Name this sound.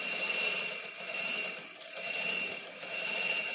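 sewing machine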